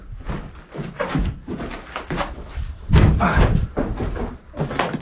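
Footsteps and scuffs on the rocky floor of a narrow rock tunnel: an irregular run of knocks and scrapes, the loudest about three seconds in.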